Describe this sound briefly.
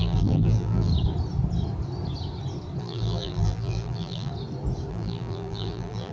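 Small birds chirping over and over.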